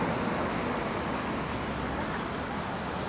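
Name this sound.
road traffic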